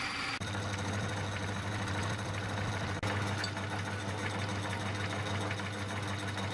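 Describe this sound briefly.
Metal lathe running under power while single-point screwcutting a thread along a rod held between the chuck and a tailstock centre: a steady motor and gear hum.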